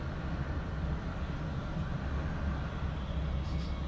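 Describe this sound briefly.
NS ICM (Koploper) electric intercity train running along the track, heard from the driver's cab: a steady low rumble of wheels and running gear that slowly eases in level.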